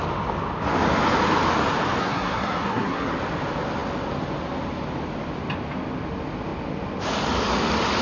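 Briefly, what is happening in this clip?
Mercedes-Benz EQA electric SUV driving by on the road, heard mainly as tyre and road noise.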